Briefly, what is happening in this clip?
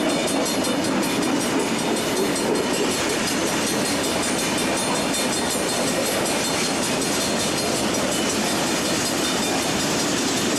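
A freight train's boxcars rolling past at steady speed, with the continuous noise of steel wheels running on the rails.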